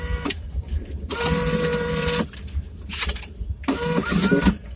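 Photo booth's bill acceptor motor whirring in short runs of about a second each, a steady mechanical whine as dollar bills are pulled in.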